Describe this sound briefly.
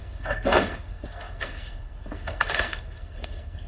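Scattered clicks, taps and short scrapes of small tools and parts being handled during a repair of a speaker's charging port.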